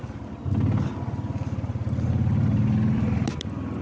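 Small petrol engine of a golf cart running as the cart drives over the grass, with a steady pulsing hum that gets louder about three-quarters of a second in. A sharp click comes about three and a half seconds in.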